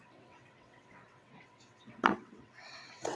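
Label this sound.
Lego bricks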